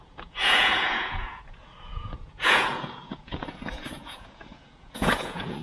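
A person blowing into the valve of an inflatable camping pillow to inflate it: three long puffs of rushing breath, roughly two seconds apart.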